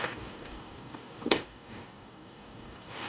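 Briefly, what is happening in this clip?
Short puffs of breath blown through a drinking straw onto wet watercolour paint.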